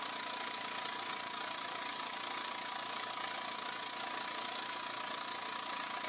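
Small oil-free airbrush compressor with an air tank running steadily: a relatively quiet, even mechanical hum with a high whine over a steady hiss.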